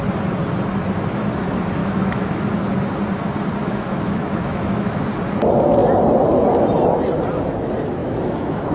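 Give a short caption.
A steady engine-like drone with a high whine that holds.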